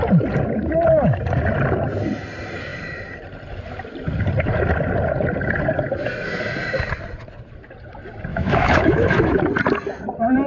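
Scuba regulator breathing heard underwater: rumbling, gurgling exhaled bubbles in three long stretches, each of the two pauses between them filled by a short hiss of inhalation through the regulator. Warbling pitched sounds come through near the start and near the end.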